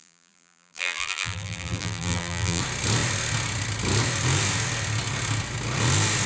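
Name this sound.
ATV engine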